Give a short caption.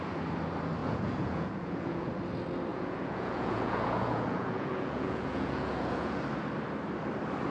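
Road traffic: a steady run of cars driving along a busy road, with engine hum under the tyre noise.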